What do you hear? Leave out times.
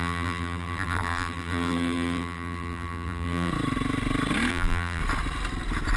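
Dirt bike engine revving up and down with the throttle while riding a rough trail. Short knocks and clatter from the bike over bumps come through.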